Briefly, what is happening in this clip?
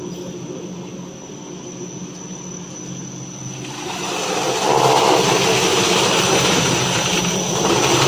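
Industrial brush sanding machine running.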